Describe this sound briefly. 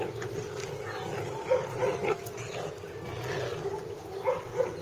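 Hungarian Vizsla puppies whining and yipping as they tug on a rope together. The calls are short and scattered.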